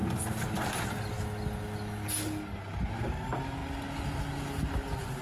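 Rear-loader garbage truck's engine idling with a steady low hum while bulk junk is thrown into its hopper: a loud crash at the start and another about half a second in, a short hiss of air about two seconds in, and a few lighter knocks after.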